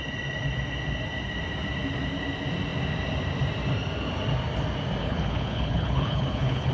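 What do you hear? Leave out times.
Toronto Rocket subway train pulling out of the station.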